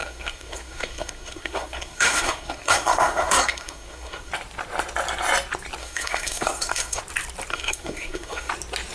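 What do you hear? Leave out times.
Wooden chopsticks and fingers clicking and scraping against seafood shells and a glass dish while picking at an abalone in its shell.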